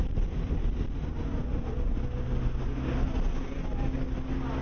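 Rail replacement bus driving, heard from on board: a steady low engine and road rumble, with a clearer engine note coming in about three seconds in.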